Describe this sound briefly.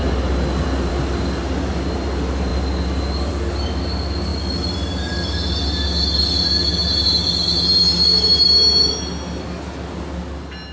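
MBTA bilevel commuter coaches rolling past close by.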